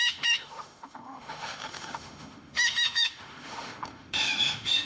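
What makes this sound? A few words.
parrot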